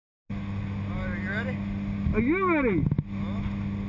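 Small jump plane's piston engine droning steadily inside the cabin, starting about half a second in, with a man's voice calling out twice over it, the second call rising and then falling in pitch.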